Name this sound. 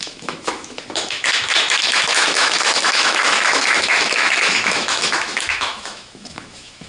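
applause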